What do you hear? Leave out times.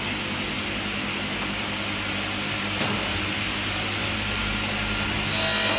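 Workshop machinery running with a steady hum.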